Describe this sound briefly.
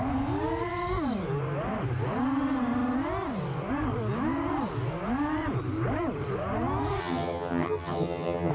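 Racing quadcopter's four prototype T-Motor 2505 1850 KV brushless motors and propellers running on 6S, heard from on board. Their pitch swings up and down over and over with rapid throttle changes during aggressive flying.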